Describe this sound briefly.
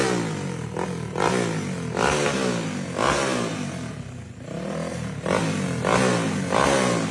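Race-modified Yamaha Crypton 115 four-stroke motorcycle engine revved on the stand in repeated quick throttle blips.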